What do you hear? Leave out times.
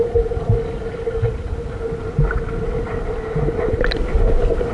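Muffled underwater sound from an action camera sealed in its waterproof housing: a steady hum over a low water rumble, with scattered faint clicks and knocks.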